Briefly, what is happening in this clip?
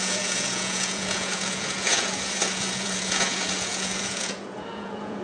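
Hobart Handler 140 wire-feed welder's arc crackling steadily while laying a weld bead to repair a broken weld.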